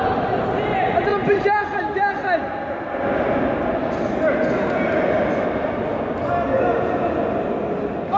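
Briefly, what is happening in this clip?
Men's voices shouting and calling out, echoing in a large sports hall during a kickboxing bout, with a few sharp thuds of blows landing.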